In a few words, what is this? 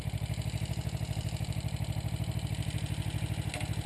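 motorcycle engine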